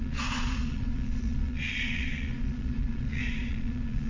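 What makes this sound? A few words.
breathing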